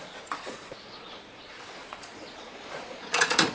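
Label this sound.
cordless drill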